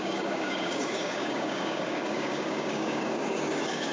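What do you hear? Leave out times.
A vehicle engine running steadily amid busy city road traffic noise.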